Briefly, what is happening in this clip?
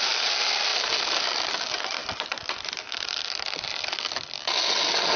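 Many small hard beads clattering down a plastic chute.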